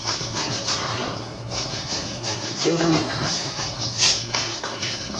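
Knife blade sawing through a thick foam mattress, short back-and-forth scraping strokes at about four to five a second, one stroke louder near the end.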